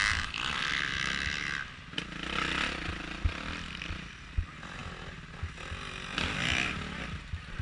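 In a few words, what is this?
dirt bike engine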